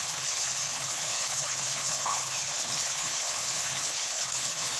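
Lamb brain curry sizzling steadily in its oil in a karahi, the vegetables' water cooked off, with a couple of faint light ticks as green chilies are scattered over it.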